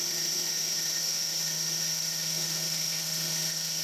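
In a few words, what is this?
wood lathe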